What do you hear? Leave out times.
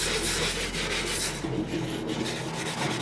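Steady scrubbing, something being rubbed hard back and forth against a kitchen surface during cleaning, with a few short pauses.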